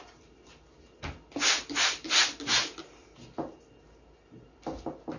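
Hand-held trigger spray bottle spritzing the paper and lace in the baking tray: four quick hissing sprays in a row about one and a half seconds in, with a few light handling knocks before and after.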